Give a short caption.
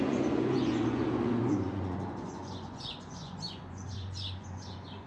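A small songbird chirps rapidly and repeatedly.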